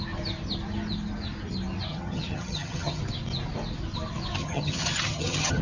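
A bird, most like a chick or small fowl, chirping over and over in short falling notes about three a second, thinning out partway through. A brief scraping rustle about five seconds in.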